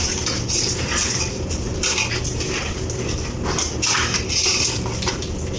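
Cooked crab shells being cracked and picked apart by hand: an irregular string of short cracks and crunches, with clinks of dishes and a steel pot.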